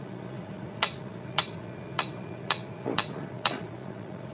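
Light metallic clicks from the oil pump's drive gear and shaft being worked by hand, six of them about half a second apart, over a steady low hum.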